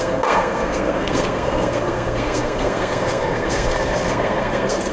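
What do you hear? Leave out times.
A wok heating a little oil on a stove, with a steady low hum underneath.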